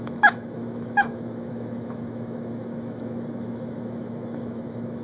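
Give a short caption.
Black-and-white cat at a window screen giving short, clipped meows toward squirrels it cannot reach. About a dozen calls, some in quick pairs, spread over the first two-thirds, with a steady low hum underneath.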